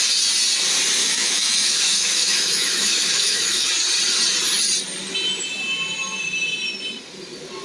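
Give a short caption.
Handheld angle grinder running against metal, a steady high whine over harsh grinding noise.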